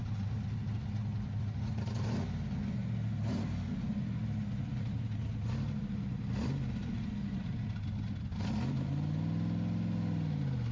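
Factory Five Type 65 Daytona coupe's V8 running at low speed with a steady exhaust note and a few short sharp cracks as it pulls away, then revving up and back down once near the end.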